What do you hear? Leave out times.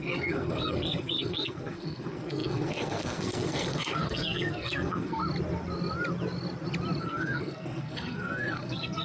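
Insects trilling steadily with a fast pulse.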